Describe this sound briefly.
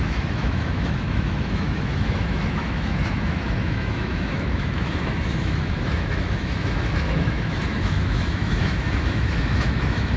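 Freight cars of a manifest train, covered hoppers and boxcars, rolling past at close range: a steady, loud rumble of steel wheels on rail, with clickety-clack as the wheels pass over rail joints.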